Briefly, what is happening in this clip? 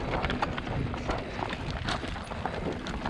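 Mountain bike descending a rough, loose dirt trail: tyres crunching over dirt and stones, with a constant rattle and many sharp knocks from the bike. Wind buffets the microphone throughout.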